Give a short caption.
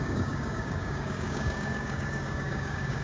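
John Deere 9400 four-wheel-drive tractor's Cummins N14 six-cylinder diesel idling steadily, with a constant high whine over the engine note.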